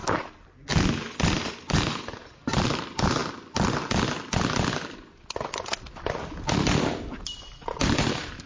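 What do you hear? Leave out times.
Rapid pistol fire from a custom 2011 chambered in .357 SIG at major power factor, shot in quick pairs and fast strings with short pauses between them.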